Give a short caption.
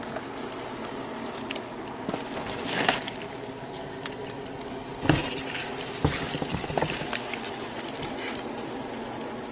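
Scattered rustles and scratchy clicks in a plastic tub of cardboard egg crates holding dubia roaches, over a steady hum.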